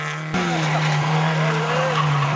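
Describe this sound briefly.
Rally cars' engines revving hard through a tight tarmac hairpin, pitch rising and dropping with gear changes, with tyres squealing. Several cars pass one after another, the sound breaking off abruptly between them.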